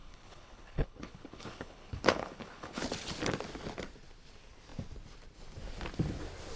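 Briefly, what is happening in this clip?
A person's footsteps across a room with rustling, and a few sharp clicks and knocks.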